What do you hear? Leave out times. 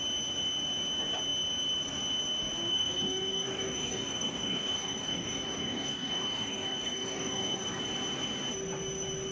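Aircraft ground machinery running steadily with a rushing noise and a constant high-pitched whine.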